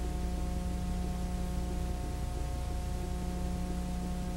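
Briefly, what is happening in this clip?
Steady electrical hum with hiss, the noise floor of a silent film transfer with no soundtrack.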